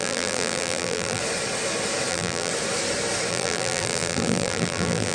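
Beyer Peacock steam locomotive No. 120 standing with steam escaping in a steady hiss.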